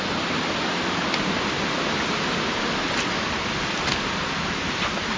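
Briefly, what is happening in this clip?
Steady rush of falling water from a nearby waterfall, an even hiss spread across low and high pitches, with a few faint clicks over it.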